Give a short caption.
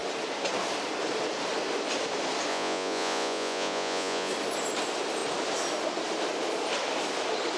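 Freight train of autorack cars rolling past at steady speed: a continuous noise of steel wheels running on the rails, with a few faint clicks.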